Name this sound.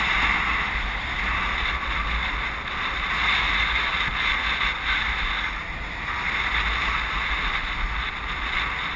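wind noise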